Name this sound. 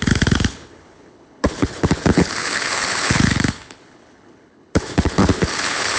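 fireworks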